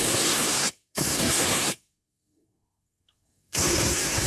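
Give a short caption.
A high-pressure spray lance hissing as it blasts a cylinder head clean.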